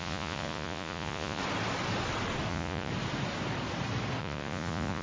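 Reservoir spillover floodwater rushing and splashing over sandstone ledges and driftwood in a steady, even rush.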